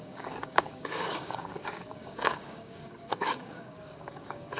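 Damp, gritty red dirt squeezed and crumbled by hand: several short bursts of grainy crunching with sharp clicks of grit between them.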